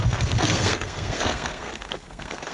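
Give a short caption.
Pelletized lime pouring from a bag into a push broadcast spreader's hopper.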